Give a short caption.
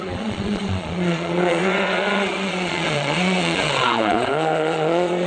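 Lancia 037 Rally's supercharged four-cylinder engine revving hard as the car drifts.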